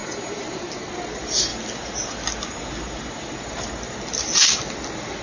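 Steady high insect chirring in the background, with a few faint clicks and one short, sharp click or rustle about four and a half seconds in.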